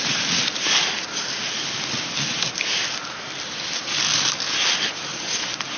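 Bark River Sahara knife's A2 steel blade shaving curls down a split stick of wood to make a feather stick: a run of short dry scraping, tearing strokes, one every second or so.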